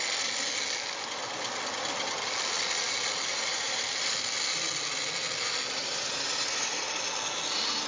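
Small electric motors and gearing of a radio-controlled model tractor and tipping trailer running, a steady whirring noise.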